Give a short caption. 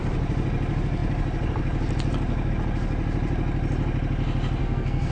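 Ducati Multistrada's engine running steadily while riding a loose gravel road, with the tyres crunching over the stones.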